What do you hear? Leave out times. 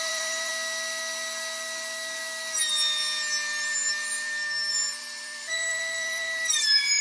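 Benchtop thickness planer running and cutting boards to final thickness.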